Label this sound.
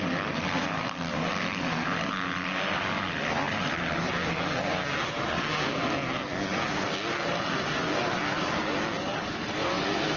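dirt bike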